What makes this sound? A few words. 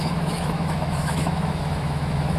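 dump truck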